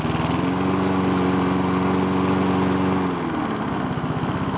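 Vintage Honda Harmony 215 lawn mower's single-cylinder engine running steadily with the choke on, with no knocking. A little over three seconds in it drops to a lower speed and keeps running.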